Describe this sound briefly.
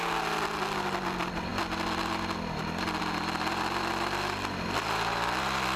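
Single-seat open-wheel race car's engine heard from onboard on a hot lap. It revs up hard and drops back about a dozen times as the driver accelerates, shifts and slows for corners.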